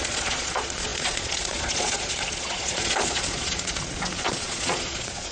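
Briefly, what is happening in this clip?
Hot cooking oil poured over the skin of a pork hock (crispy pata), sizzling steadily with scattered sharp pops and crackles as the skin blisters and puffs up.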